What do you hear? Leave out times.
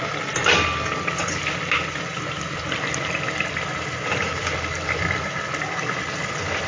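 Raw chicken pieces sizzling in hot oil and fried onion paste in a pressure cooker, a steady hiss.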